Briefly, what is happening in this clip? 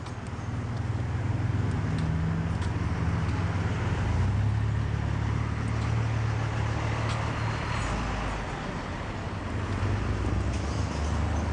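A motor vehicle's engine running close by.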